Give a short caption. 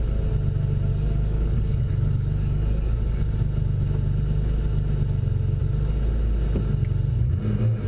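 Porsche 964 Carrera 2's air-cooled flat-six heard from inside the cabin, running at idle.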